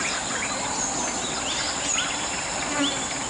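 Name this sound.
insects and birds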